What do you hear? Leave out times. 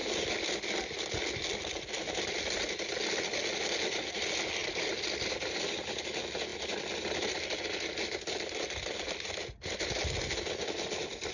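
Radio-controlled toy Toyota Land Cruiser's segmented roller wheels scraping and crunching over the ground.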